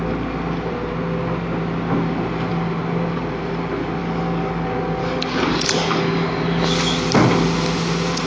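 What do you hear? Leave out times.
Amphibious excavator's diesel engine running steadily close by, a constant droning hum.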